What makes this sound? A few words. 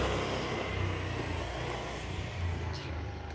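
car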